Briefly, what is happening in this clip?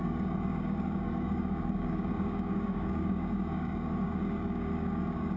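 Single-engine Cessna's piston engine and propeller droning steadily, heard inside the cabin in flight.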